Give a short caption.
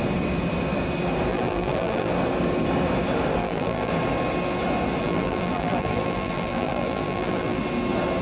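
Hydraulic power unit of a 150-ton Kongo forging press running as the press slide lowers slowly, a steady mechanical hum with a held higher tone.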